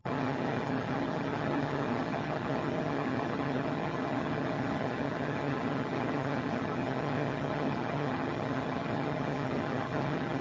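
Small metal lathe running, its chuck spinning a steel part with the boring bar at the bore: a steady motor and gear hum with a few constant tones.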